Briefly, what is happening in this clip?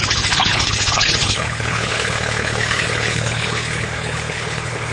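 A small engine idling with a fast, even chug.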